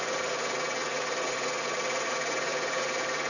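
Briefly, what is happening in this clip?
Milling machine running a T-slot cutter through a side pass along a T-slot as the table feeds the work past it, with a steady hum.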